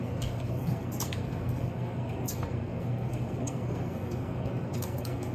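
People eating a crab boil: scattered small clicks and cracks of crab shells being broken and picked apart, with mouth sounds, over a steady low hum.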